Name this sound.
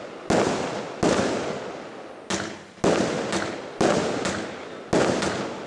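fireworks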